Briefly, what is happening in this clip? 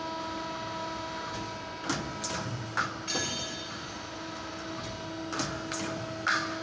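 CNC hydraulic tube-punching machine at work.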